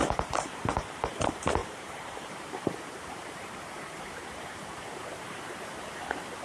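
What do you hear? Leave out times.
Rain falling in an even, steady hiss.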